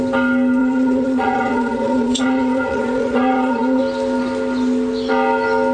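Church bell ringing, struck about once a second, with its low hum sounding on steadily between strikes.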